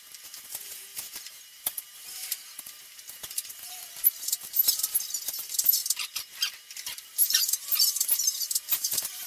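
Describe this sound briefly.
Hand handling of a DJI Phantom 4's plastic shell and frame parts during repair: irregular clicks, taps and scraping of plastic.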